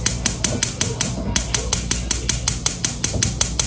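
Gas cooktop spark igniter clicking in a steady, rapid series, about six clicks a second.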